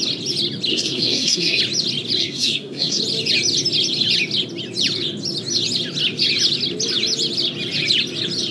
København, Denmark - Sparrows
A bunch of sparrows, discussing into a grove. Lot of bikes passing, and some pedestrians. As there's no road, the ground is gravels.
15 April 2019, 16:00